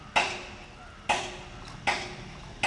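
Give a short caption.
Steady hammering.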